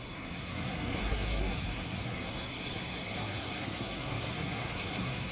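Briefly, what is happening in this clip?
Tadano truck-mounted crane's engine running steadily while it drives the hydraulic boom to hoist a load.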